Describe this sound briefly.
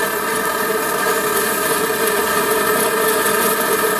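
Steady roar of the gas burner that heats an engine exhaust-manifold prop to around 800 °F, a constant rushing noise with several steady humming tones in it.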